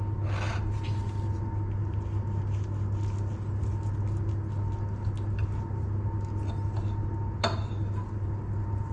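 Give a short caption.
Kitchen handling sounds over a steady electrical hum.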